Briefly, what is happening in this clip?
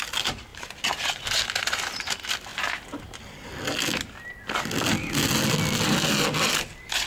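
Blue painter's tape being peeled off a van's painted door and sill in several short pulls, with crinkling as the used tape is bunched in the hand.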